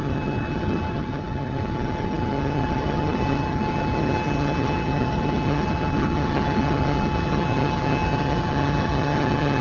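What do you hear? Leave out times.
Airbus A320's jet engines at high power during takeoff and climb, heard inside the cabin.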